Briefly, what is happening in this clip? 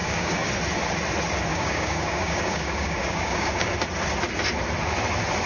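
Narrow-gauge steam train running, heard close to HSB steam locomotive 99 7240-7: a steady rolling and running noise of the wheels on the track.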